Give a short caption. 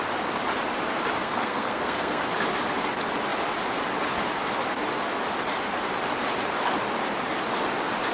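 Steady rain falling, with many separate sharp drop hits heard over the even hiss of the downpour.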